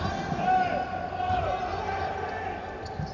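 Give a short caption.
A basketball bouncing a few times on a hardwood court, with sneakers squeaking on the floor and players calling out in a large hall.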